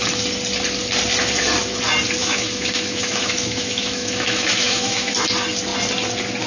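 Hot ghee sizzling and crackling in a steel kadhai where paneer cubes are shallow-frying, with a steady hum underneath.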